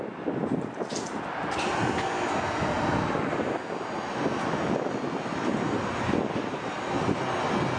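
Dodge Charger R/T's 5.7-litre HEMI V8 running in the shop bay, a steady exhaust rumble with no revving.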